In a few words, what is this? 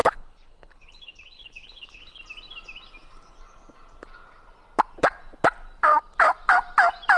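turkey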